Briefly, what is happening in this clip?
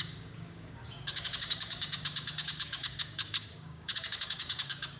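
Eurasian tree sparrow singing the fast rolling 'gereja tarung' (fighting sparrow) chirp series.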